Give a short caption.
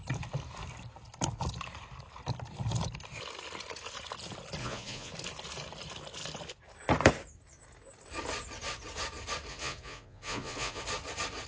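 Rapid, rhythmic scraping strokes of food being worked by hand, in several stretches.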